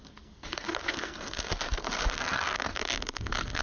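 Handling noise on an action camera: from about half a second in, fingers grip and rub the camera body right at its microphone, giving dense crackling, scraping and knocks.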